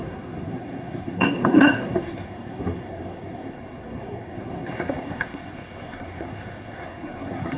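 Aluminium cooking-pot lid clanking as it is set onto the pot, two or three sharp metallic strikes about a second in. Lighter clinks of a utensil against the pot follow near the end, over a low steady background noise.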